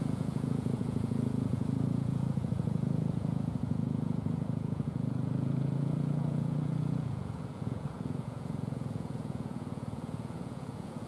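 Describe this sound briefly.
A fishing boat's engine running at a steady note.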